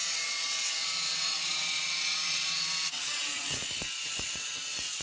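Corded angle grinder with a cutting disc cutting through a car's sheet-steel front fender, a loud steady high-pitched whine with grinding hiss. The pitch shifts abruptly about two and a half seconds in and again near the end, with a few low knocks in between.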